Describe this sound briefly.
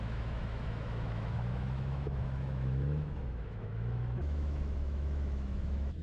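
A lifted 4WD pickup's engine revving up and falling back again and again as it crawls over large river rocks.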